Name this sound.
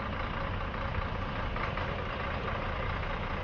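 truck engine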